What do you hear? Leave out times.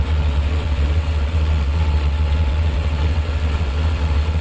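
Boat engine idling steadily, a deep low hum with faint steady whines above it.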